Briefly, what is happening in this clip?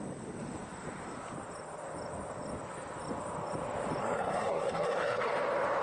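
Road traffic noise from a motor vehicle passing on the highway.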